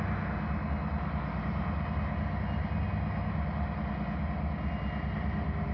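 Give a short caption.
Diesel locomotive of an approaching train heard at a distance: a steady, unbroken low engine rumble and hum.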